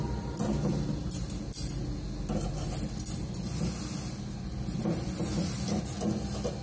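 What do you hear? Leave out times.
Steel tongs clicking and clinking against a wire roasting rack as whole tomatoes are turned over a gas flame: scattered light metallic knocks over a steady low hum.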